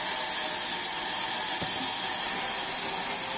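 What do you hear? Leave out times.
Large sawmill band saw running steadily while its blade cuts lengthwise through a log, a loud, even noise with a steady high whine over it.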